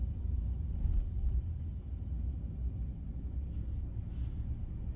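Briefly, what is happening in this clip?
Steady low rumble of a taxi driving on city roads, heard from inside the cabin, with a few faint clicks.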